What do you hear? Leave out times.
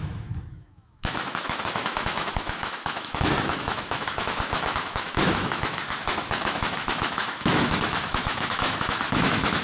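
A ground-level firework batteria of the southern Italian kind, a long chain of firecrackers set off along the street, going off in a dense rapid crackle of bangs.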